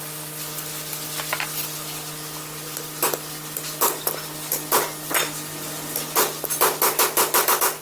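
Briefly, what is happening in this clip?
Scattered metal clinks and knocks from the parts of an antique breast drill being handled and taken apart, over a steady hum.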